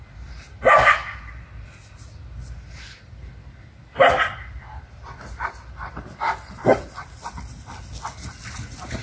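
Young Alabai (Central Asian Shepherd) dog barking: two loud, sharp single barks about three seconds apart, then a softer third bark a few seconds later.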